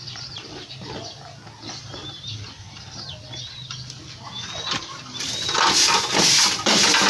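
Stick broom of thin coconut-leaf ribs sweeping a dirt-and-straw pigeon-loft floor in brisk swishing strokes, about two a second, starting about five seconds in. Before that, only faint short bird chirps.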